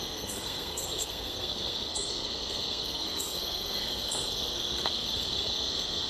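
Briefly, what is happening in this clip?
Forest insects, crickets or similar, keeping up a steady high-pitched chorus.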